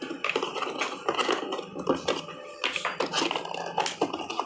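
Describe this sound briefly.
Hand-handling of a boAt Rockerz 330 neckband being lifted out of its moulded plastic packaging tray: plastic rustling with many small clicks and taps as the earbuds and cable are pulled free.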